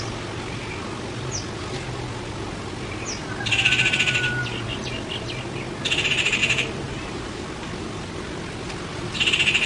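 Rufous treepie giving three harsh, rasping calls, each under a second long: about four seconds in, about six seconds in, and near the end.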